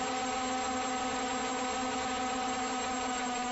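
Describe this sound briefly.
Electric motors and propellers of a multicopter drone, heard from its onboard camera: a loud, steady multi-tone whine in flight.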